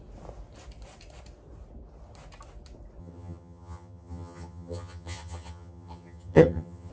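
Soft rustling and small clicks of hair and scalp being worked by hand, with one sharper click near the end.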